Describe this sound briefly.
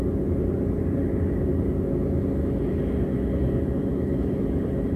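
A stationary vehicle's engine idling steadily: a low rumble with a constant hum. The low rumble swells a few times as other traffic moves through the junction.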